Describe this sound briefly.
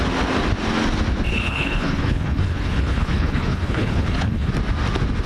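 Wind buffeting the microphone, a steady low rumble, over passing road traffic.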